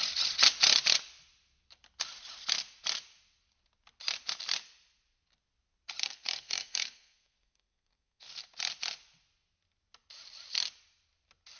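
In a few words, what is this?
power ratchet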